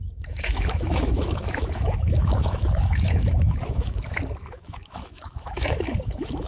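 Kayak paddle dipping and splashing in the water, with water trickling off the blade, over a low rumble during the first half.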